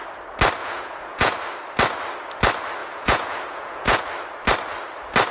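Phoenix Arms HP22A .22 rimfire semi-automatic pocket pistol firing a steady string of about nine shots, roughly one every two-thirds of a second, each crack followed by a short echo. The pistol cycles every round without a stoppage.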